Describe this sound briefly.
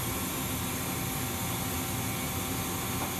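Kitamura Mycenter 2XiF CNC vertical mill running under power: a steady machine hum with a few high steady tones and occasional faint ticks.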